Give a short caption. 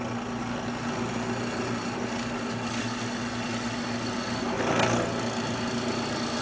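Drill press motor running steadily while a twist bit bores the old glued knot out of a shaving brush handle.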